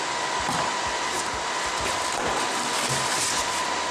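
Steady whooshing of IBM server fans running flat out in "panic mode" during an install, with a faint steady whine in it. Over it come a few light knocks and a brief rustle of styrofoam packing being lifted out of a cardboard box.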